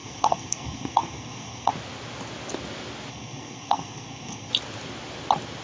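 About eight faint, irregularly spaced computer mouse clicks as spreadsheet cells are selected and dragged, with near silence between them.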